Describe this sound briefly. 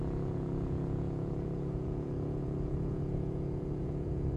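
Ducati Scrambler Nightshift's 803 cc air-cooled L-twin, breathing through a Zard Zuma slip-on exhaust, idles with a few short throttle blips.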